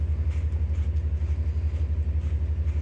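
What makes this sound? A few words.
engine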